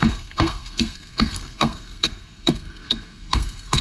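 Axe chopping into a dead branch in quick, even strokes, about ten sharp chops at roughly two and a half a second.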